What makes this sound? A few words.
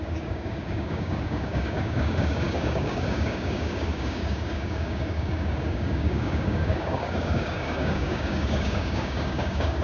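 freight train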